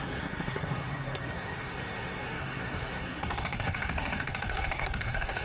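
Small helicopter: a steady engine and rotor hum, then, about three and a half seconds in, a louder rapid rotor chop of about a dozen beats a second as it comes in low to land close by.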